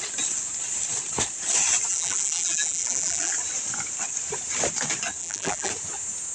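Dry banana leaves and brush rustling and crackling as a long bamboo harvesting pole is pushed up into a banana plant, with a few sharper snaps, the loudest about two seconds in. A steady high-pitched hiss runs underneath.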